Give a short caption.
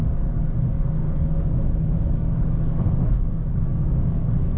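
Inside the cabin of a Citroën DS4 at cruising speed: the 1.6 turbo petrol engine's steady drone mixed with low tyre and road rumble.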